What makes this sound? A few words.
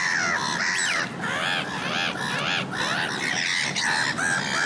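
birds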